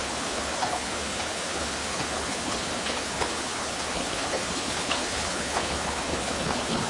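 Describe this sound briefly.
Steady rain of a thunderstorm.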